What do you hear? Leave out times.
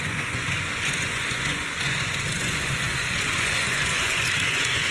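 Model diesel locomotives running on a model railway track: a steady whirr of the small electric motor with wheels rattling over the rails.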